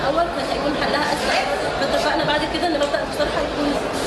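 Speech only: a woman talking in Arabic.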